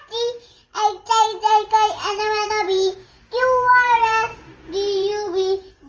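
A young girl singing: three phrases of held notes, separated by short pauses.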